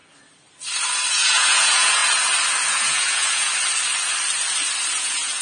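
Thin onion-oats dosa batter sizzling as it is poured onto a hot, oiled cast-iron tawa. The loud hiss starts suddenly about half a second in and holds steady.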